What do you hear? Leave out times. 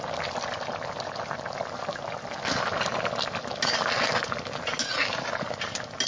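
Vegetable curry boiling in a metal kadai, a steady bubbling.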